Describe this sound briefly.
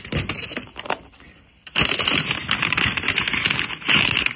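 Paper packaging being handled: a kraft paper envelope and wrapping paper rustling and crinkling in irregular bursts as they are picked up and folded.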